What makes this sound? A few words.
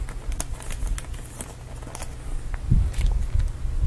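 handling noise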